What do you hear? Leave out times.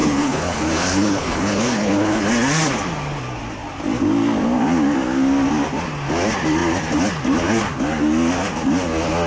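Two-stroke enduro motorcycle engine being ridden hard, its pitch rising and falling constantly with the throttle.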